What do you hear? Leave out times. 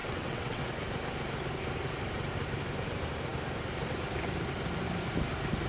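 Car engines idling steadily in a queue at a closed level crossing.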